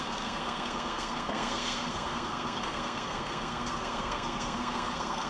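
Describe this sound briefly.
Water running steadily down a Gold Hog Multi Sluice's scrubber mat and spilling into its tub, with a faint steady hum underneath; the water is slowed by the sluice's low pitch of about five and a half degrees.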